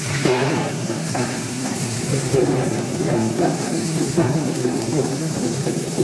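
Thunderstorm: steady heavy rain with thunder rumbling underneath.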